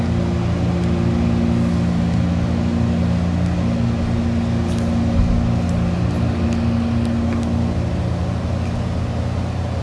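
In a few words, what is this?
hum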